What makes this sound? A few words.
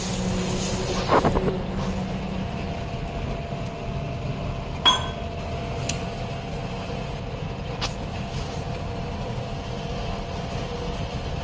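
sizzling pan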